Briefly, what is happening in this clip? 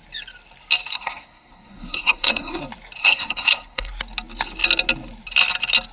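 Underwater noise picked up through a GoPro's housing on the seabed.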